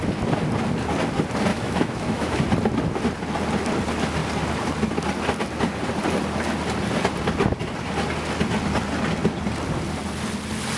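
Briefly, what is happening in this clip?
Boat motor running steadily under way, its low hum mixed with water rushing past the hull through slushy river ice.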